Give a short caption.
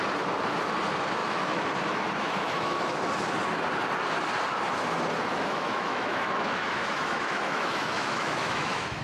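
Jet airliner engine noise, a steady loud rush: first a four-engine Airbus A340-500 at takeoff power as it climbs.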